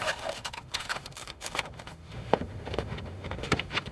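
Small clicks, taps and rustles of a 4-cell LiPo battery and its leads being pushed into a 3D-printed plastic RC airplane's fuselage, then the canopy pressed on, with a few sharper clicks in the second half.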